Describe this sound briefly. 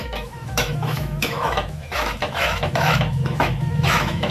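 A metal ladle stirring and scraping egg bhurji around a steel pan, with repeated irregular scrapes and clinks against the metal. A steady low hum runs underneath.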